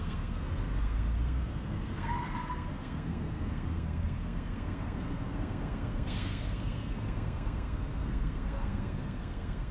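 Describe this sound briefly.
Street traffic.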